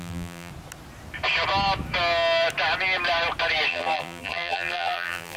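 A person's voice talking loudly from about one and a half seconds in, the words not made out, after a single sharp click.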